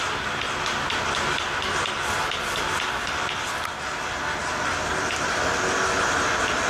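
Rhythmic mechanical clicking, about two clicks a second, from the mechanism raising the tilting plywood test board, over a steady low hum. The clicks pause briefly midway, then resume.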